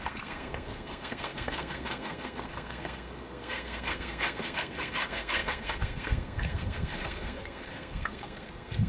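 Rapid, even scraping strokes, about five a second, loudest for about three seconds from about three seconds in, with fainter strokes before.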